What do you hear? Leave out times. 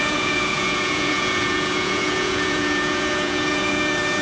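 CNC router with a 6 kW HSD spindle running steadily as its head travels across the board. Several steady whining tones sit over a loud, even rushing noise.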